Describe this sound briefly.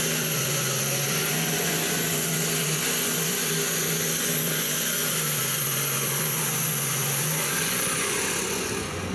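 Light super stock pulling tractor's turbocharged diesel engine running flat out under load as it drags the sled, with a high steady whistle over the engine note.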